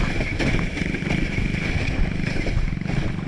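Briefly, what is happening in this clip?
Pit bike engine running steadily as it tows a plastic sled through snow.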